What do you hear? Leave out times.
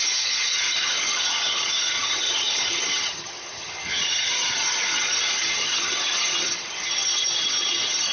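Bosch GWS 8-100 CE angle grinder running while its disc bites into a clamped steel bar in repeated passes.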